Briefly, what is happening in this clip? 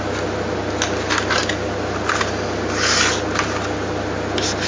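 Plastic blister pack being picked up and handled: scattered light clicks and crinkles.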